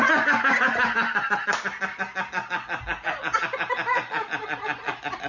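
A man and a woman laughing hard together, breaking out suddenly and loudly at the start and then carrying on in rapid pulsing bursts that slowly fade.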